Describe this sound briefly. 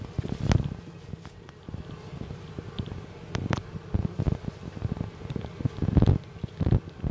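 A double-decker bus on the move, heard from inside: the engine runs steadily under frequent knocks and rattles, with voices in the background.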